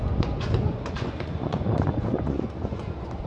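Irregular footsteps on a tiled pavement, several clicks a second, over a low rumble and a faint murmur of voices.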